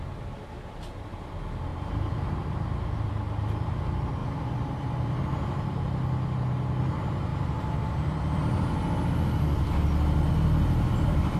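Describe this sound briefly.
MAN NG 313 articulated city bus, heard from on board.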